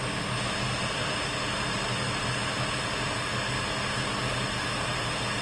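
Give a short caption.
Hot air blower of a conservation work station running with its flat nozzle, blowing steadily: an even rushing hiss over a low hum.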